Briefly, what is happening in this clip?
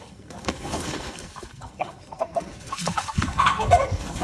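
Aseel rooster clucking in short, repeated calls as it is chased off, with the swish of a jute sack being flapped at it.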